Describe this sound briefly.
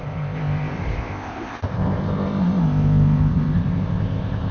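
Car engines and exhausts, one car after another, as performance cars drive past on wet tarmac with tyre hiss.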